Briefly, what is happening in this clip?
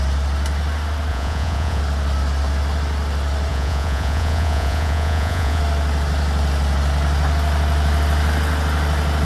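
Galion 118B motor grader's diesel engine running steadily as the grader works its blade along a dirt pile, growing louder as it approaches.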